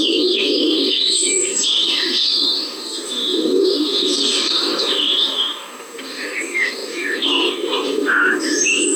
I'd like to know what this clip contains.
Soundscapes > Nature
An edited recording at RSPB Campfield Marsh using RX11.